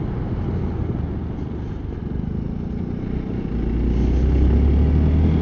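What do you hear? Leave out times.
Hero XPulse 200 4V single-cylinder motorcycle engine running under way, its pitch climbing several times as it accelerates and easing off in between.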